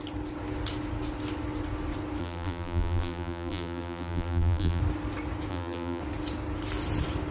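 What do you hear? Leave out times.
Cooked shrimp being peeled and eaten by hand: irregular small cracks and clicks of shell breaking and chewing.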